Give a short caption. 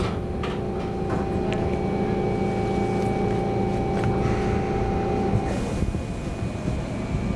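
Interior sound of a Sotetsu 8000 series train car at a station stop.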